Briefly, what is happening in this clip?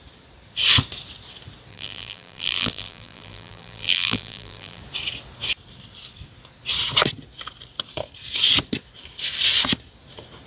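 Paper sticker and label sheets handled at a desk: about a dozen short, crisp rustling and tearing sounds at irregular intervals.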